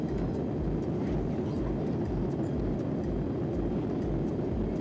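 Steady cabin noise inside a Boeing 787-8 airliner in flight: a loud, even rumble of engine and airflow heard from a window seat.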